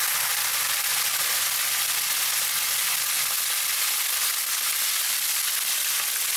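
Chicken pieces deep-frying in hot oil in a wok: a steady, loud sizzle with crackling.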